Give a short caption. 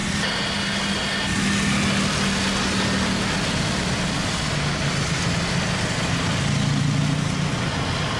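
Boeing 767 freighter's twin jet engines on landing approach and touchdown: a steady rushing jet noise with a low drone that rises and falls slightly, and a faint high whine on top.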